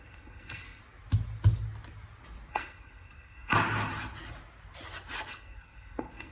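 Cleaver slicing soaked black mushrooms on a wooden chopping board: a few scattered knocks of the blade on the board, the loudest about three and a half seconds in, with some scraping of the blade between cuts.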